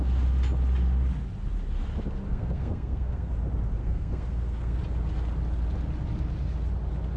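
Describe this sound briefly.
Fishing boat's engine running steadily, a loud low hum with wind noise on the microphone.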